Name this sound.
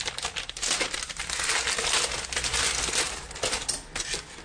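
plastic bag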